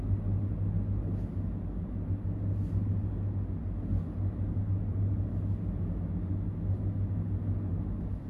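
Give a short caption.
A steady low hum that runs unchanged.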